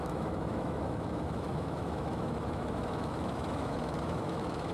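Engine of a wooden fishing boat running steadily as the boat moves under way.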